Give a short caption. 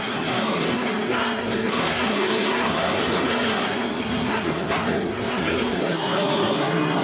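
Woodchip vertical grinder and disc screen machinery running steadily, a loud mechanical hum made of several steady tones.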